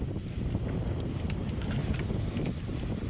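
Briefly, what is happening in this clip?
Heavy wind buffeting the microphone of a camera on a moving enduro motorcycle, with scattered sharp clicks and knocks.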